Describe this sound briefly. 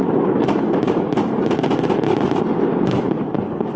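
Fireworks display.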